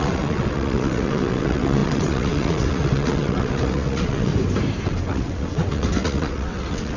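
Steady rumble and hiss of a London Underground train standing at the platform with its doors open, with a few light clicks in the second half.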